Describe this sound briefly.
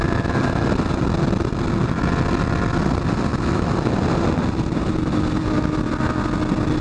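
Honda CB650F's inline-four engine running at highway speed, with heavy wind rush on the microphone; the engine note climbs slowly.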